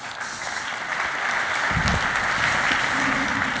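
Audience applause, a steady dense clatter of many hands that swells slightly, with a brief low thump about two seconds in.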